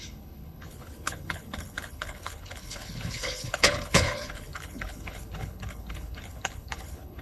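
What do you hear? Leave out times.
Hand-held spray bottle squirting soapy water up at a hornet nest under an eave: scattered clicks and short squirts.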